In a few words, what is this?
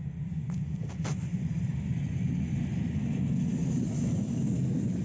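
tram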